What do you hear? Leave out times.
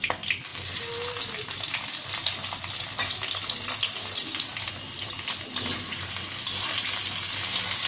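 Oil frying in a kadhai with a bay leaf, with a few light clicks.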